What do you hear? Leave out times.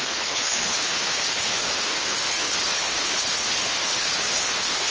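Dry-ice blasting gun blowing a loud, steady hiss of compressed air and dry-ice pellets onto a car engine to clean it, unbroken throughout.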